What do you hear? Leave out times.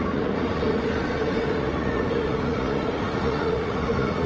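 Intermodal freight train's double-stack well cars and trailer cars rolling past, a steady rumble of wheels on rail with a steady ringing tone running through it.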